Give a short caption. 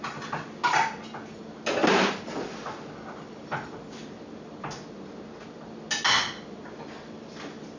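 Kitchen clatter of dishes and utensils being handled: a handful of sharp knocks and clinks.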